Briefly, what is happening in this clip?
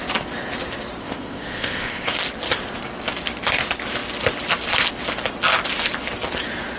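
Yellow plastic mailing bag being crinkled and torn open by hand: faint, scattered crackling.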